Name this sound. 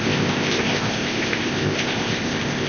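rain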